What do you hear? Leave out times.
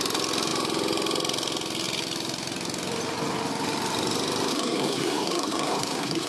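Small go-kart engines running continuously as several karts lap the track. Their pitch rises and falls as the karts speed up, slow down and pass by.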